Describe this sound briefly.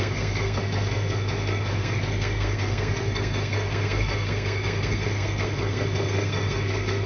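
Steady low mechanical hum that holds unchanged throughout, with no distinct events standing out.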